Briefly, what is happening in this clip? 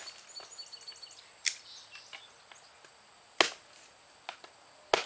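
Small axe chopping and splitting wood.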